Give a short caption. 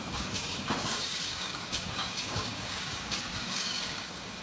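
HM 4000S servo cross-web labelling machine running on a packaging line: repeated short bursts of hiss and sharp clicks over a steady machine hum.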